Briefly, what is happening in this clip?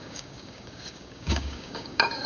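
Blue painter's tape being torn and pressed by hand around a steel tube: a handful of faint, sharp crackles and snaps.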